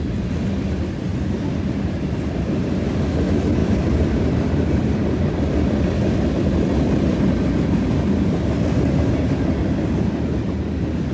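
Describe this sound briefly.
Freight train of tank cars and covered hoppers rolling past steadily: a continuous rumble of steel wheels on the rails, threaded with many small clicks and clacks.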